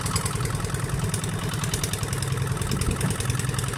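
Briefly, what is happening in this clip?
Small boat engine running steadily at an even pace, pushing the boat along the channel.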